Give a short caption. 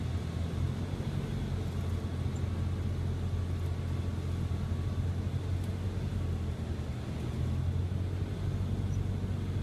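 Cessna 172R's four-cylinder Lycoming engine and propeller droning steadily, heard inside the cabin on final approach and landing roll.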